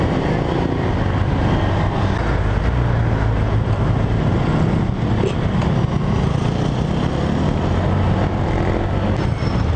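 Motorcycle riding at steady speed: the engine running evenly under a constant rush of wind noise.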